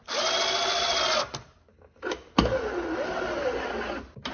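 Cordless drill driving the wing screws of an old-work electrical box, swinging the wings out to clamp the box in its cut hole. It runs steadily for about a second, then after a pause runs again for nearly two seconds with its pitch sagging and rising under load, with a sharp click at the start of the second run and another near the end.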